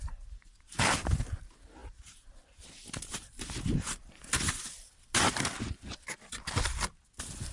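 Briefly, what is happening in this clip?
Blue plastic snow shovel scraping and crunching into packed snow in irregular strokes.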